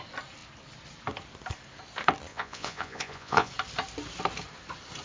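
Irregular light clicks and knocks of a Nissin front brake caliper with freshly fitted pads being worked back over the brake disc by hand, the two sharpest knocks about two and three and a half seconds in.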